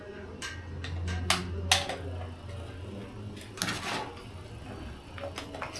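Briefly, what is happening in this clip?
Scattered clicks and knocks of small gear and plastic parts being handled.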